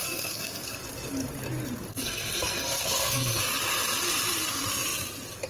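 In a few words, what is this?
sizzling oil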